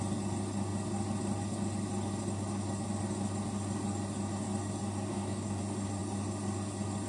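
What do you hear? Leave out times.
Electric vacuum pump running with a steady hum, evacuating a sealed glass jar of hot water as the vacuum builds.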